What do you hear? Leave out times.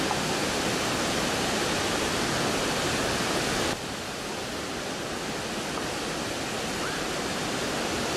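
Steady rush of a river pouring over rocky falls and shallows.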